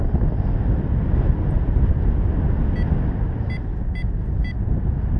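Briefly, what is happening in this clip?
Wind buffeting a GoPro microphone in flight: a loud, steady low rumble. Over it come two runs of short, evenly spaced high beeps, the climb tone of a paragliding variometer.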